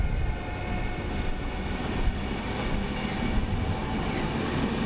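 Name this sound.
train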